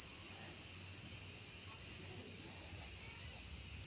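Steady, high-pitched drone of a chorus of insects, unbroken throughout.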